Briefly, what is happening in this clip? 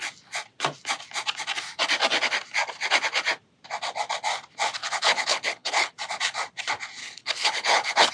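Sakura Micron fine-liner pen scratching across watercolour sketchbook paper in many quick, short strokes as ink lines are drawn.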